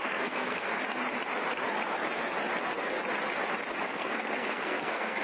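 Large audience applauding steadily after an orchestral performance ends.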